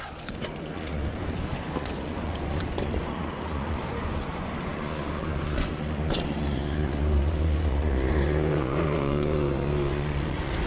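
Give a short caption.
Street traffic heard from a moving bicycle, with a steady low rumble of wind on a chest-mounted action camera's microphone and scattered small clicks and rattles.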